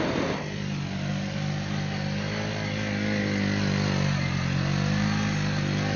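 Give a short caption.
ATV (four-wheeler) engine running.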